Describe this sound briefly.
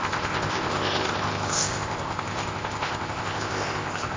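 A tiny spoon scraping and scooping fine gravel, a few short rasps.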